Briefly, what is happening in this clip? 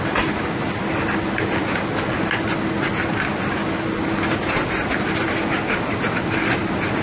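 Folded-paper flextangle being flexed and turned through its faces by hand: faint papery scratching with many light, irregular clicks and taps of the card folds.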